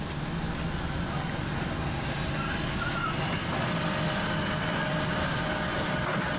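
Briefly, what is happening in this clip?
HP LaserJet Pro MFP M126nw laser printer starting a copy.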